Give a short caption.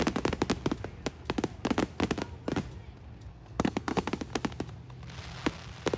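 Fireworks bursting.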